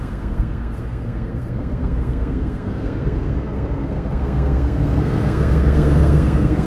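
Road traffic on a city street: a steady low rumble of passing cars that swells louder around five and a half seconds in.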